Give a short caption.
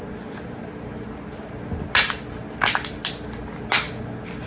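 Alaskan king crab leg shell cracking as kitchen shears cut through it.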